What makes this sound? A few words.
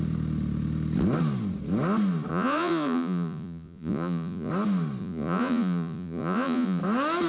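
motorcycle exhaust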